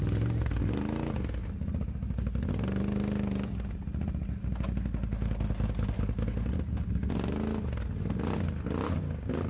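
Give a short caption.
Can-Am ATV engine running at low speed and revving in short bursts as the quad crawls over loose rocks, with tyres clattering and scraping on the stones.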